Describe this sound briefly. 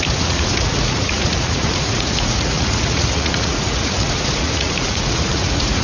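Steady rain falling during a thunderstorm, with the ticks of individual drops hitting a surface close by throughout.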